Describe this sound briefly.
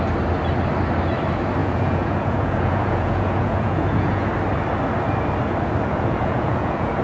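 Harbour ambience: a steady low rumble of distant road traffic.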